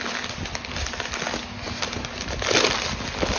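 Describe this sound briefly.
Crumpled packing paper crinkling and rustling as it is pulled open by hand to unwrap a piece of china.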